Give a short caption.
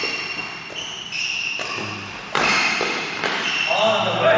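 Badminton rally: rackets striking the shuttlecock with sharp cracks amid repeated high squeaks of court shoes on the court floor.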